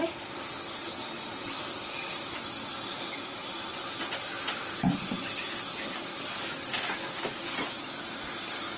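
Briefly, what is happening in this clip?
Water from a handheld shower head running steadily into a shower tray and over a wet cat, a constant hiss.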